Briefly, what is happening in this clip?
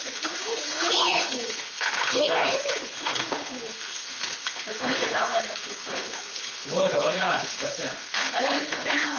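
Meat and shrimp sizzling on a tabletop barbecue grill plate, a steady frying hiss with small crackles, under people talking in the background.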